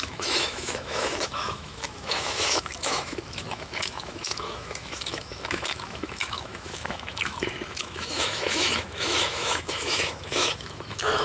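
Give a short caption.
Close-up chewing and mouth sounds of a person eating rice and bone-in pork by hand: a steady run of irregular smacks and clicks.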